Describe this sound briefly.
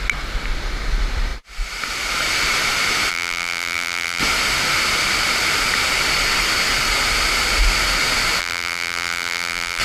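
Steady hiss of pouring rain and running stream water, muffled through a waterproof camera housing.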